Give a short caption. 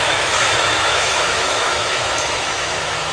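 Jet engines of a Batik Air airliner running as it rolls along the runway.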